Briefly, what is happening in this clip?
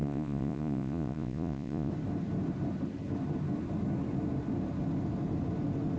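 Steady cabin noise of a jet airliner in cruise: an even, low rushing sound of engines and airflow heard from inside the cabin.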